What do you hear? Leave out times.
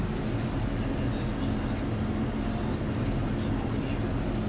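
John Deere tractor engine running under steady load, a constant drone heard from inside the cab as the tractor drives across the field.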